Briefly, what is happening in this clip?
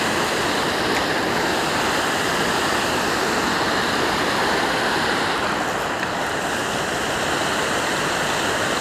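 Water rushing over a low-head river dam and churning below it: a steady roar of moving water.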